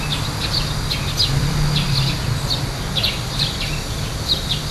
In front of the temple, Traffic Sound, Birdsong sound, Small village
Sony PCM D50+ Soundman OKM II
Yilan County, Taiwan, 26 July 2014, 14:03